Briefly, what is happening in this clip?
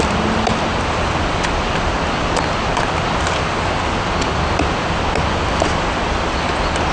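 Hatchet blows hewing a split wood blank held on a wooden chopping block.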